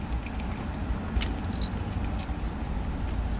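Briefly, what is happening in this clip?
Prairie dog gnawing kernels off a cob of white corn: faint, irregular crisp clicks and crunches over a steady low hum.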